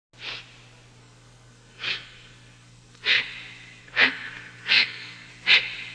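A girl crying, sobbing in ragged, breathy gasps. It starts about half a second in, after silence; about seven sobs follow, coming closer together, over a steady low hum.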